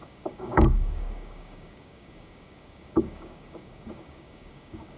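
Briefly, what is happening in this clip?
Hollow knocks of gear against a plastic fishing kayak's hull, heard through the hull-mounted camera: four separate knocks.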